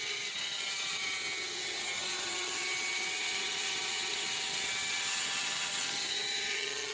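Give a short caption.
Motorcycle engine at high revs on track.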